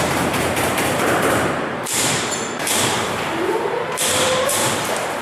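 Royal typewriter being typed on rapidly: a dense run of clacking key strikes, with several louder, sharper strokes about one and a half, two and a half and four seconds in.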